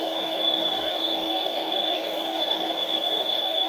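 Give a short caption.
CNC lathe running steadily with a high whine while a boring bar cuts inside the bore of the part.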